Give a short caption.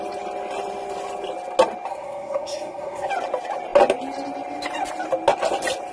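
Dishes and cutlery clinking and knocking in a kitchen sink during hand dish-washing: a few sharp clinks.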